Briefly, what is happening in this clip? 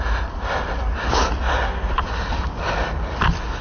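A person breathing hard while walking over dry leaf litter, with short rustling steps and a low steady rumble on the microphone.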